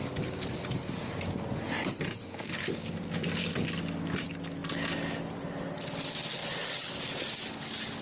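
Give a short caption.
Dry rub shaken from a plastic shaker bottle over a raw chicken.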